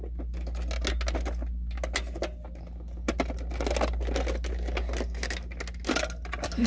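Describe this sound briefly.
Toy foam-dart crossbow blaster being handled: repeated sharp plastic clicks and rattles as it is primed, fired and reloaded with its magazine.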